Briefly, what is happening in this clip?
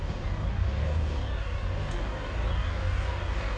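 Off-road vehicle's engine running steadily at low revs, a continuous deep rumble.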